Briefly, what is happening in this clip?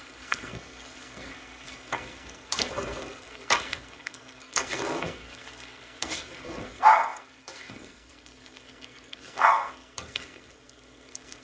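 Plastic spatula stirring and scraping shrimp and vegetables around a pan over light frying sizzle, with several short louder scrapes.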